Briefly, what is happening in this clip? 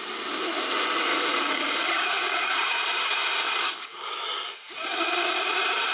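Air blown through a Bargo telescoping blow poker into the firebox of a wood stove, fanning newly lit kindling.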